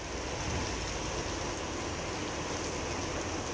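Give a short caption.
Steady rain falling on a wet street and pavement.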